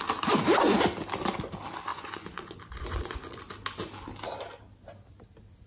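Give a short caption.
Hands handling plastic cases, beads and moulds: irregular bursts of rustling, scraping and peeling noise, with quiet gaps between them.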